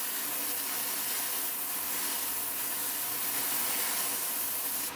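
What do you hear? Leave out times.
Airbrush spraying pearl paint.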